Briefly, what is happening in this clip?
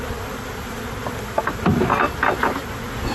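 Honeybees buzzing around an open hive, a steady drone with single bees passing close by now and then.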